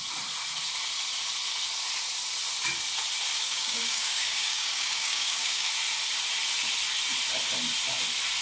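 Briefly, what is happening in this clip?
Food sizzling in a frying pan on a gas stove.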